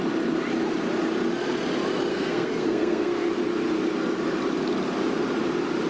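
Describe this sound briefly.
A steady, even drone of running machinery, like a vehicle, with faint voices now and then.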